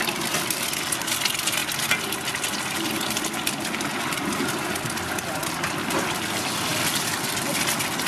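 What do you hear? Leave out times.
Eggs frying in oil on a large flat griddle: a steady sizzle with dense crackling that starts as the first egg hits the hot surface, while more eggs are cracked on.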